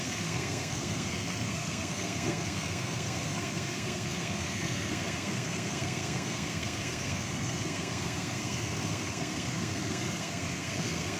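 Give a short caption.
Kitchen range hood fan running with a steady hum and rush of air, over flour-dusted fish pieces frying in shallow oil.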